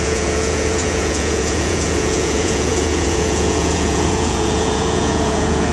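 InterCity 125 High Speed Train departing: Mark 3 coaches rolling past on the rails while the rear Class 43 power car's diesel engine hums steadily, with a steady whine above it. The engine hum grows louder near the end as the power car draws level.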